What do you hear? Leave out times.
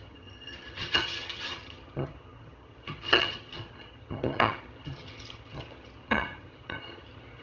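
A kitchen knife knocking and scraping against a china plate as an onion is cut up by hand, in a series of irregular clinks and taps.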